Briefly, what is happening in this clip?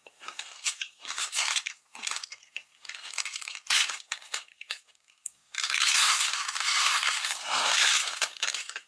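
Close-miked chewing and crunching of tiny hard candies, likely Nerds.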